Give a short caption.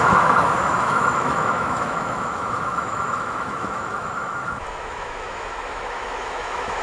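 A train passing close by, with a low rumble and a steady high whine.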